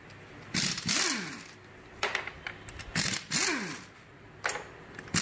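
Handheld electric power tool with a socket extension, run in three short bursts; each starts with a sharp rattle and spins up and winds down in pitch within about half a second.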